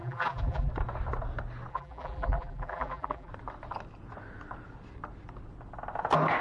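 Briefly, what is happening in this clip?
Close handling noise: scattered clicks, knocks and rustles of objects and plastic being moved about.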